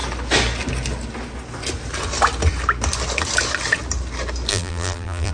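Kitchen tongs clicking against a stainless steel bowl while fried chicken tenders are turned in a thin, oily honey sauce, with wet squishing and dripping. The clicks come irregularly, the sharpest about two and a half seconds in.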